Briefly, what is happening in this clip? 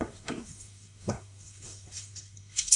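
Hand tools and parts clicking and knocking in a car engine bay during hand work on the engine.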